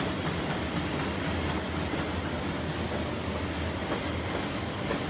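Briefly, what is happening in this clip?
A 1988 Komori Lithrone L540 sheetfed offset printing press running: a loud, steady mechanical running noise that holds the same level throughout.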